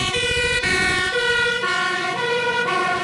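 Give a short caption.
Fire engine's two-tone siren alternating steadily between two pitches as the truck drives past.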